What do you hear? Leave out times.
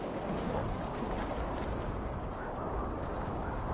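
Ocean surf breaking and washing up a beach: a steady rushing wash of water with a low rumble underneath.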